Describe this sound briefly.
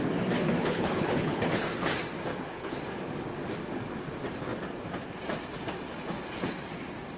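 Railway wagons rolling past close by, a dense rumble with frequent clicks and clatter of wheels over rail joints and points.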